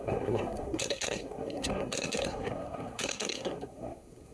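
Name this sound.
rifle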